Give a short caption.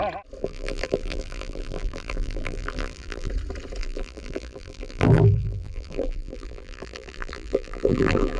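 Water sound picked up by a camera just below the surface.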